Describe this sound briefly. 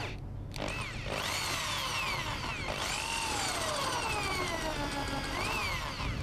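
Handheld electric drill boring through a metal plate on a guitar body, its motor whine rising and falling in pitch as the trigger is squeezed and eased.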